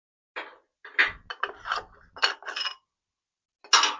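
Metal workshop parts and tools being handled: a run of about half a dozen clinks and knocks with short ringing, starting about half a second in.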